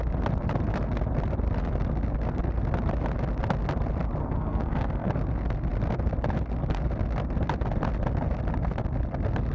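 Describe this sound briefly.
Steady wind buffeting the microphone of a camera on a moving bicycle, a continuous deep rumble.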